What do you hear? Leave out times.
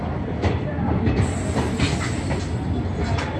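Indian Railways passenger coaches rolling past along the platform.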